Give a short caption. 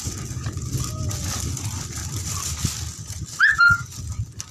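Dogs play-fighting.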